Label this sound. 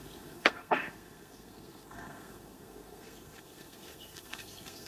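birds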